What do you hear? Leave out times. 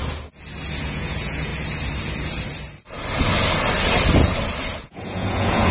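Steady hissing of a high-pressure washer's water jet, in four stretches broken by short drops to silence. A low hum joins in during the last stretch.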